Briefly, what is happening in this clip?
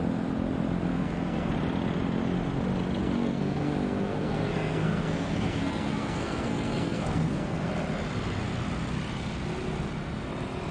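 Boeing 737 jet airliner passing low overhead on landing approach.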